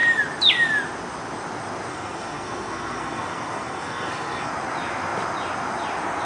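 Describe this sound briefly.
Northern cardinal singing: four phrases, each a quick run of five or six clear whistled notes that slide sharply downward.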